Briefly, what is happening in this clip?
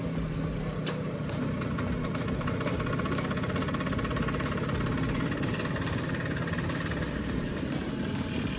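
Vespa scooter's engine running steadily while riding, its note holding a fairly even pitch, under a heavy rush of wind and road noise.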